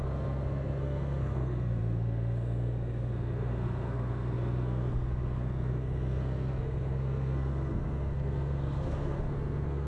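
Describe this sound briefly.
Honda Gold Wing touring motorcycle's engine running steadily under way, with wind and road noise.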